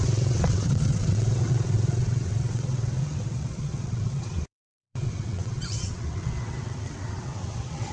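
A steady low rumble, like an engine running nearby. It cuts out to silence for a moment about four and a half seconds in, and a short high chirp follows about a second later.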